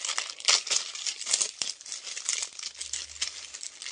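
Plastic wrapper crinkling as a rolled pie crust is unwrapped by hand, in quick irregular crackles.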